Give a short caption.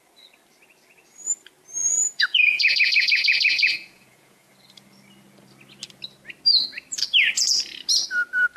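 Songbird singing in phrases.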